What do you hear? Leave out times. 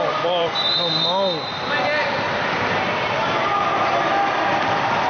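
Youth basketball game sounds in a gym: a basketball bouncing and shoes squeaking briefly on the court, over steady crowd chatter that echoes in the hall.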